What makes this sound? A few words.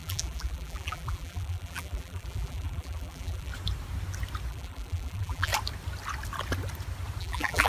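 fish splashing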